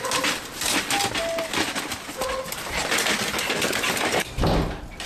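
Plastic pet carriers with small dogs inside rattling and clattering as they are carried, with a few short high whines, and a heavier low thump about four and a half seconds in.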